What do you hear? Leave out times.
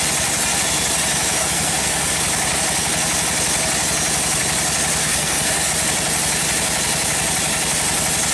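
Band sawmill running steadily as its blade cuts lengthwise through a large kenitu (star apple) log: a constant, loud mechanical drone with a steady low hum.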